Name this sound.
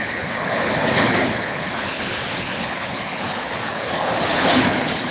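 train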